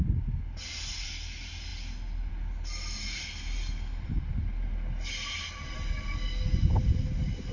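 Pacer diesel railbus rolling slowly past with a low rumble, its wheels squealing on the rails in three high, hissing bouts.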